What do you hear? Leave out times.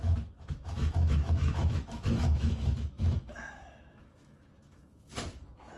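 Hand drywall saw cutting a round hole in a plaster-textured ceiling.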